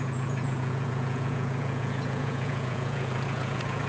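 Iseki 5470 tractor's diesel engine idling steadily.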